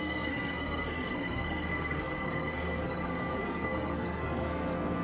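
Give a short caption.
Kaohsiung MRT Red Line electric train pulling into the station and slowing.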